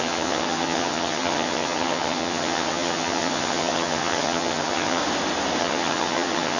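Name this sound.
rushing water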